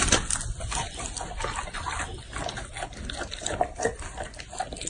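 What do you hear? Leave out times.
A golden retriever chewing and eating dumplings: faint, irregular wet chewing and crunching.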